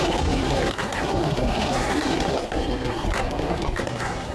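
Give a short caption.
Skateboard wheels rolling steadily over concrete sidewalk and asphalt, broken by many sharp clacks from the board's pops and landings.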